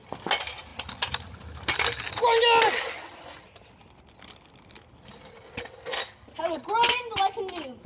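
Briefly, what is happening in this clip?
Voices calling out in short, unclear bursts on and off.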